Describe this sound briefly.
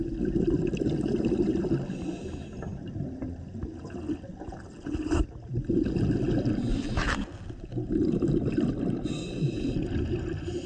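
Scuba diver breathing through a regulator, heard underwater.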